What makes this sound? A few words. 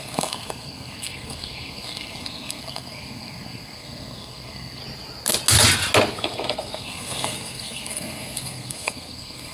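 slingshot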